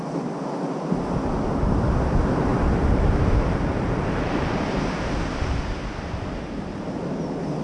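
Ocean surf breaking and washing up a sandy beach, a steady hiss that swells about halfway through as a wave runs up. Wind buffets the microphone with a low rumble from about half a second in.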